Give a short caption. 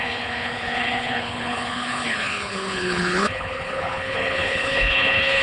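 Radio-controlled speedboat's small engine running at high, steady revs as the boat races across the water.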